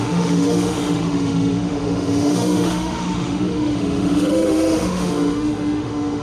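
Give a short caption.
410 sprint car V8 engines running and revving.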